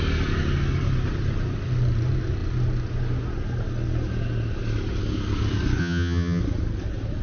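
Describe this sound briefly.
Road traffic.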